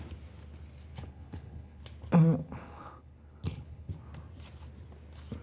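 Scattered clicks and knocks of a Kalite nut-milk maker's glass jug being handled by its plastic handle on the motor base, with a brief vocal sound about two seconds in.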